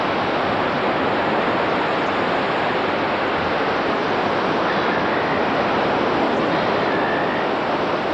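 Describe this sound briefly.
Steady, even hiss with no rhythm and no rise or fall, the noise of a worn analogue videotape sound track.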